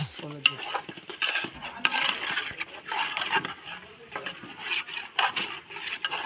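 Metal spatula stirring and scraping thick mutton curry in a large aluminium pot, in irregular swishes with sharp clinks of metal on the pot.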